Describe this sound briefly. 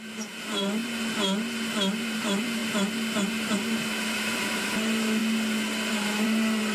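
Makera Z1 desktop CNC mill's spindle cutting aluminium with a 5 mm three-flute end mill.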